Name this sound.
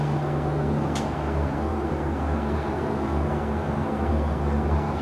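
elevator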